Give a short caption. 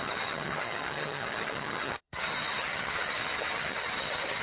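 Shrimp deep-frying in a wok of hot oil.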